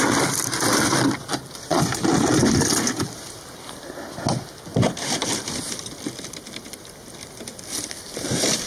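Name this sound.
pouring water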